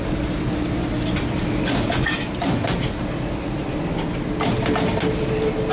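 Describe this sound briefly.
Thin steel kettle body and handle clinking and clicking against the copper arms of a foot-pedal spot welder as a handle is spot-welded on, with a steady low hum underneath.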